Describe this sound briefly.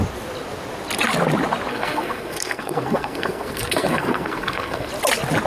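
Canoe paddles dipping and splashing in sea water in uneven strokes, with water sloshing against the boat.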